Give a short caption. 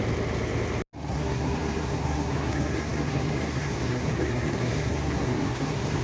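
Large Japanese-made diesel engine running steadily at a constant speed, driving a sand-dredging pump, with the rush of sand-and-water slurry pouring from the discharge pipe.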